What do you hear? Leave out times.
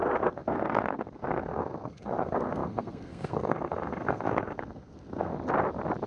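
Wind buffeting the microphone in gusts: a loud rushing noise that surges and drops unevenly, with frequent sudden jolts.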